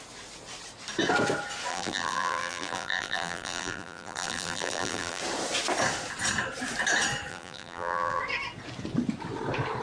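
Irregular clinking and clattering of small hard objects being handled, with a few short kitten mews mixed in.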